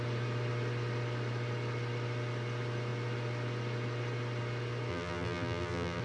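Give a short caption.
Metal lathe switched on and running steadily with a strong low hum and a few steady higher tones, while a tool bit cuts into a small metal bar. The motor stops just after this.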